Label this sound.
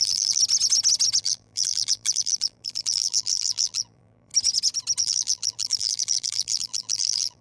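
parrot chick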